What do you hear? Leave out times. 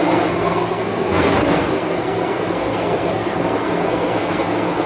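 MTR M-Train's traction equipment whining under way, several steady tones with a faint rising tone over the wheel and running noise.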